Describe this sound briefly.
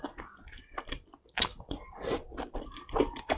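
A person chewing and biting oily food soaked in chili oil, close to the microphone, with many quick wet mouth clicks and smacks.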